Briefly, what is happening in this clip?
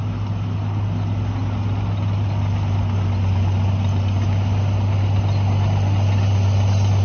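Heavy diesel engines running steadily with a deep drone.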